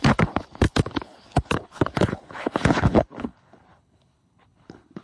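Fast, irregular clattering knocks, loud and dense, stopping about three seconds in, followed by a few faint ticks.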